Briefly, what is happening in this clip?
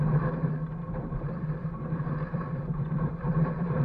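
Fat bike tyre rolling over packed snow, a steady rumble and hum carried through the fork-mounted camera.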